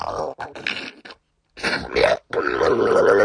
horrible gurgling monster
disturbing, creepy, beast